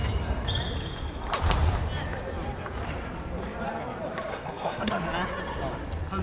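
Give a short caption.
Badminton hall sounds: sharp clicks of rackets hitting shuttlecocks and short squeaks of shoes on the wooden court floor, scattered irregularly, with people talking in the background.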